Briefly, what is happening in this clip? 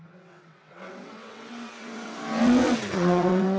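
Rally car engines at high revs on a tarmac stage.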